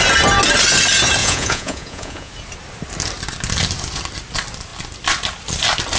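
Plastic wrapper of a trading-card pack being torn open and crinkled by hand, beginning with a sudden loud crackle that fades over about a second and a half, then softer crinkles and sharp snaps as the cards are slid out.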